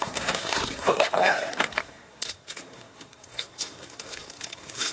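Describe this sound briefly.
Keys jangling with irregular clicks and knocks as the driver handles the door and ignition of an old Ford pickup. No engine sound follows; the truck fails to start, which the owner puts down to a loose battery cable.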